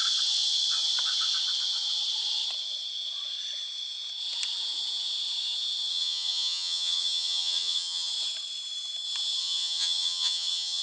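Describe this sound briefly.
Steady high-pitched chorus of crickets and other insects.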